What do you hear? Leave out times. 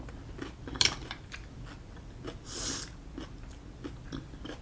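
Eating cooked mussels: scattered sharp clicks of mussel shells being handled and pried apart, and wet chewing.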